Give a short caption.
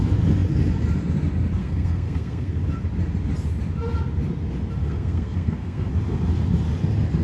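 Freight train of covered hopper cars rolling past close by: a steady rumble of wheels on rail with clickety-clack over the joints and a few sharp clanks.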